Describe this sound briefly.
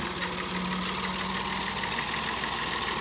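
Small diesel tractor engine running steadily while the tractor drags a rear levelling blade over loose soil to level a field.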